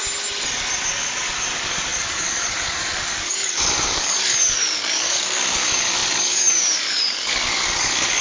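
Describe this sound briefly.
Electric chipping hammer chiselling out the masonry around a basement window, hammering almost without pause. A high motor whine sags under load and picks up again several times.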